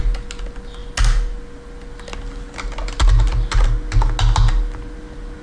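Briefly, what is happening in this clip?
Typing on a laptop keyboard.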